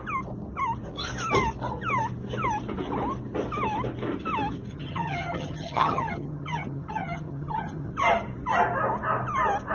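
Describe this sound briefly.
Very young Pomeranian puppy whimpering unhappily: a long string of short, high-pitched squeaks that fall in pitch, with a few longer whines that rise and fall in the later part.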